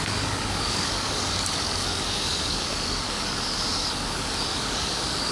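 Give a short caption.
Outdoor insect chorus, a steady high-pitched chirring that swells and fades slightly.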